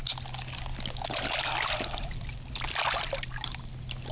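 Shallow water splashing and sloshing in several irregular bursts, the loudest about three seconds in, over a steady low rumble.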